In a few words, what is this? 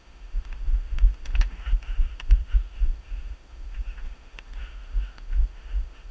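microphone thumps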